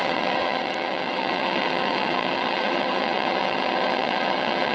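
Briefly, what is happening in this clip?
Electric hydraulic pump of a radio-controlled Liebherr 970 model excavator whining steadily under load as the boom and grapple are worked.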